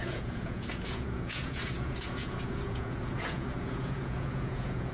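Scattered short scuffs and clicks as an excited Jindo dog jumps about and is petted, over a steady low hum.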